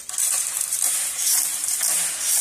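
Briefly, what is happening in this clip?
Yellow-crested cockatoo working at its metal leg chain and the wooden table edge with its beak.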